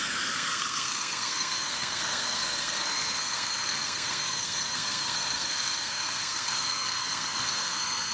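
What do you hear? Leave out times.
Dassault Mirage 2000's single SNECMA M53 turbofan starting up.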